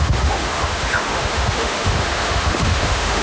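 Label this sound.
creek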